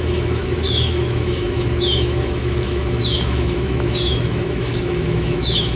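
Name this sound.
tortoise eating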